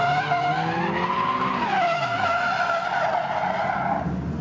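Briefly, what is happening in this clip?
Drift cars sliding through a corner: tyres squealing in a steady, wavering wail over engines revving up and down at high rpm.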